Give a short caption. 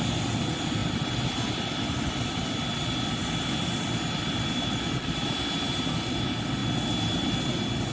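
Bell 206 JetRanger helicopter running on the pad before lift-off, its turbine and turning rotors making a steady loud noise. A thin high turbine whine edges up in pitch a couple of times as it readies for takeoff.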